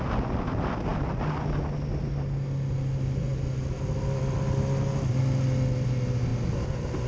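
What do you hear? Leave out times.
Motorcycle engine running at a steady note under the rider.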